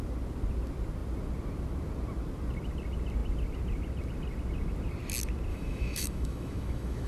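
Steady wind noise on the microphone, with a Ryobi Smurf 1000 spinning reel being cranked. A faint fast ticking from the reel comes in about two and a half seconds in, and a few sharp clicks follow near the end.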